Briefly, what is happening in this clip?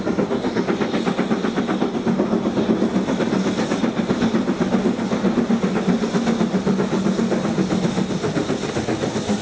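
BR Standard Class 4 steam locomotive 75014 approaching and passing close with its train, the running noise building steadily.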